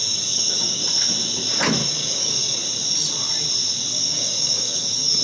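Steady high-pitched chorus of night-singing insects, an unbroken drone in two high bands. A single sharp click about one and a half seconds in.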